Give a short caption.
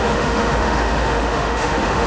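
Freight train passing close by.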